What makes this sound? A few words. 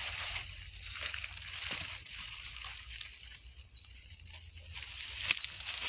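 forest ambience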